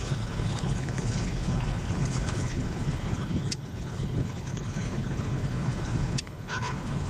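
Dense street traffic of motor scooters and cars passing: a steady engine and tyre rumble, with a short horn beep near the end.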